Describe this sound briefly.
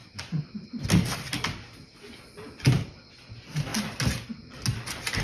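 Two dogs play-fighting: short growls and snarls in irregular bursts, with scuffling and clicks of paws on a wooden floor.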